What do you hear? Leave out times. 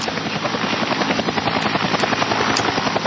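Robinson R44 helicopter running on the ground with its main rotor turning, a rapid steady blade chop that builds steadily in loudness.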